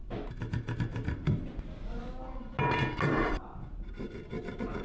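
Porcelain floor tiles being handled: light scrapes and clicks, then a loud ringing clink and rattle about three seconds in, as hard tile knocks against tile.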